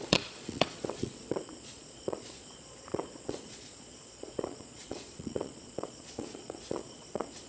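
The last shots of a fireworks cake's zipper-fan volley crack in the first second. After that, crickets chirp steadily under scattered softer pops and thuds, about one or two a second.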